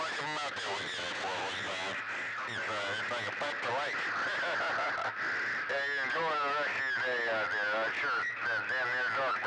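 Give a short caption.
Voices of distant stations received over a CB radio, buried in static and a low hum.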